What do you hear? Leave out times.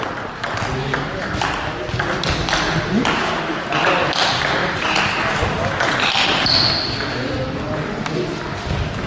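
Table tennis rallies: the ball clicking off bats and the table in quick, irregular strings of sharp ticks, with background voices in the hall.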